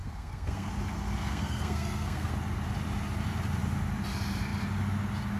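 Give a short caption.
Heavy dump truck's diesel engine working under load as the truck pulls forward through soft sand.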